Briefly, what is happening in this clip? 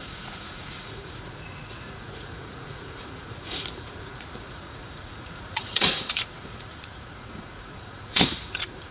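A stapler driving staples through a paper target into a plywood board.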